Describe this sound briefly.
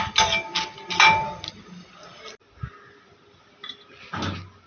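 A spoon clanking against a frying pan several times while dry red chillies are stirred and roasted, each strike ringing briefly.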